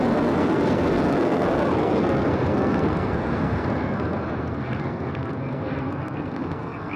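Jet engine noise from a Boeing 737 passing low overhead and climbing away, loud at first and fading steadily as it recedes. The hiss in the upper range dies away about two and a half seconds in.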